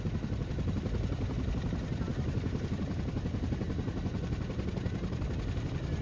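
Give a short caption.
Boeing CH-47 Chinook tandem-rotor helicopter running on the ground with its rotors turning: a loud, steady, rapid chop of the blades.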